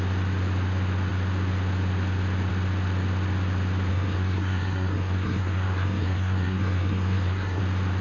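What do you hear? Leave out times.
Case IH CVX 150 tractor engine running at a steady, unchanging speed, a deep constant hum.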